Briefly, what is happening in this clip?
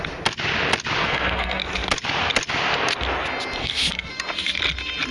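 Rifle gunshots during a carbine drill: about six sharp cracks at irregular intervals, over a steady rushing noise.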